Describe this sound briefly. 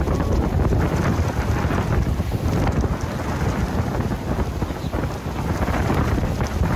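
Steady rushing roar of Niagara's Horseshoe Falls, heard from a tour boat on the river close below it. The noise swells and eases in uneven waves.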